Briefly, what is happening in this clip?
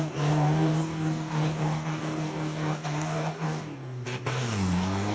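Off-road 4x4 vehicle's engine revving hard under load.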